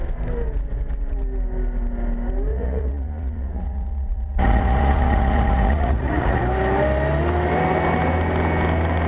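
Caterpillar 299D XHP compact track loader running as it drives: a diesel engine with a whine that rises and falls in pitch, muffled at first. About four seconds in it turns suddenly louder and brighter, with engine and track noise more open and close.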